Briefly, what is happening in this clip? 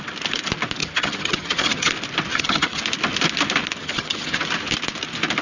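Heavy rain hitting a car's windshield and roof, heard from inside the cabin: a dense, steady patter of drops.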